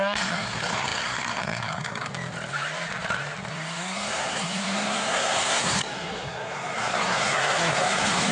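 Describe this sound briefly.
Subaru Impreza rally car's turbocharged flat-four engine revving hard and changing gear, with tyre squeal.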